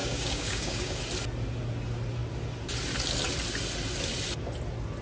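Tap water running and splashing into a stainless steel sink as hair extensions are rinsed and worked by hand under the stream. The splash turns brighter and duller by turns: brighter at first, softer from about one and a half seconds in, brighter again near the middle, then softer toward the end.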